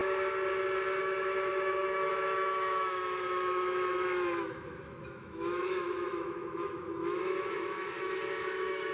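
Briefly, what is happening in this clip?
Norfolk & Western 475's steam whistle, a 12-inch hooter, sounding a chord of several notes in two long blasts.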